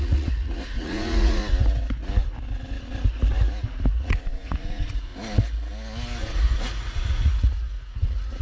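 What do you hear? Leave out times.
Youth motocross bikes racing on a dirt track, their engines revving up and dropping off in repeated swells as riders pass and shift, over a constant low rumble.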